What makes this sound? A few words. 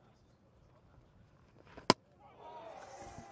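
cricket ball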